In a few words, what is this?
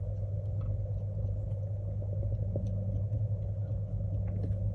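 tool handling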